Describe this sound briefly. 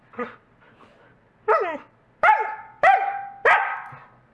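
Wolfdogs barking and whining.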